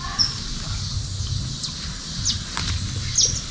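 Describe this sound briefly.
Birds chirping, short high notes now and then over a faint low rumble, with a few light clicks.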